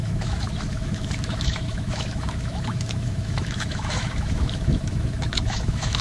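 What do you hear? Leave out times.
Small outrigger fishing boat (jukung) at sea: a steady low rumble with a constant hum running through it, and water splashing and slapping against the hull again and again.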